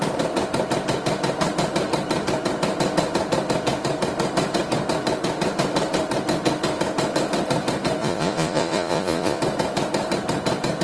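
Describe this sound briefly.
CNY E960 computerized embroidery machine stitching a design through its hoop attachment: a rapid, steady chatter of needle strokes at an even pace.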